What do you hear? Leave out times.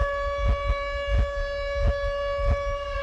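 Civil-defence air-raid siren warning of a rocket attack, holding one steady tone.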